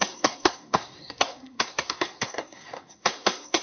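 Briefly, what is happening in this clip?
Hammer blows on wooden boards: a long series of sharp, irregular strikes.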